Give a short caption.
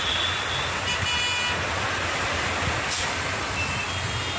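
Heavy diesel machinery running steadily with a low rumble while a mobile crane handles a transit mixer drum.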